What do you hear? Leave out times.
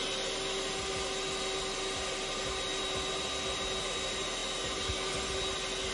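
Electric hand mixer running at a steady speed with a high motor whine, its beaters whisking eggs and sugar in a glass bowl.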